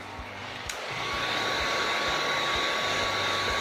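Electric heat gun running, blowing hot air onto the pinched end of a PVC pipe to soften it. It comes on after a click about a second in and settles into a steady rush of air with a thin whine.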